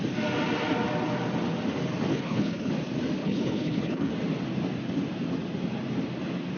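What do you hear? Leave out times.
Freight train boxcars rolling past at close range, a steady rumble with wheels clattering over the rail joints.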